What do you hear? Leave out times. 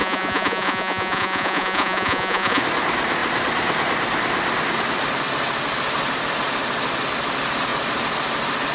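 Weaving looms running together.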